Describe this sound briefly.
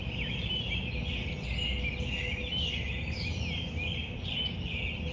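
Dawn chorus of many songbirds singing at once: a dense, unbroken chatter of chirps and trills, with a steady low hum underneath.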